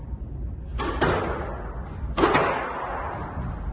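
Squash ball being struck in a rally: sharp smacks of racket and ball off the court walls, in two quick pairs about a second and a half apart, each ringing on in the court's echo.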